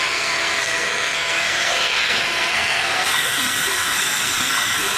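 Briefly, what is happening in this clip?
Electric toothbrush running steadily while brushing a macaque's teeth, a buzzing whine whose tone shifts as the head moves around the mouth.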